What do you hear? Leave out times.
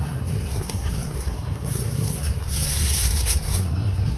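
Outdoor backyard ambience: a steady low rumble.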